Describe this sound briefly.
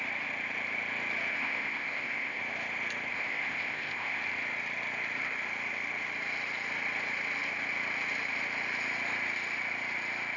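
Portable concrete mixer's small gasoline engine running steadily at a constant speed.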